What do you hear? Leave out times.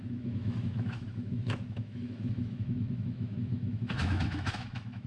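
Small motorcycle engine idling steadily, with voices talking over it.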